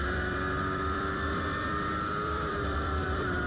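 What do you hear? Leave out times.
Modlite dirt-track race car's engine at racing speed, heard from inside its cockpit. The engine note climbs slowly.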